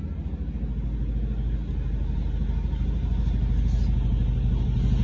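A loud low rumble with a fast, even pulse, swelling slowly and cutting off suddenly near the end.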